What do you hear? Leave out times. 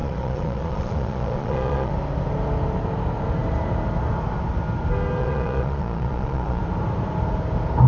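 Steady low road and tyre rumble inside the cabin of a 2023 Jeep Grand Cherokee cruising at speed.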